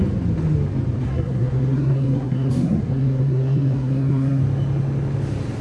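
Alexander Dennis Enviro 200 bus's 6.7-litre diesel engine heard from inside the passenger cabin, its revs dropping over the first second and then running steadily at an even low pitch.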